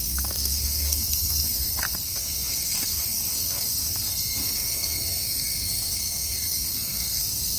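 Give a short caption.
A chorus of cicadas in the trees gives a steady high buzz. A nearer call swells and fades a few times. Footsteps crunch on gravel in between.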